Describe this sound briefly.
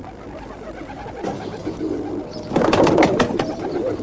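Homing pigeons cooing in a loft, with a run of low wavering coos throughout.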